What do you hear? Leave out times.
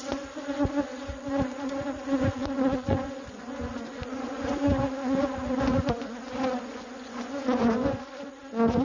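Honeybees buzzing close around the microphone: a continuous hum that wavers in pitch as bees fly past. Scattered knocks and clicks come from the wooden hive box, its frames and lid, as it is worked and closed.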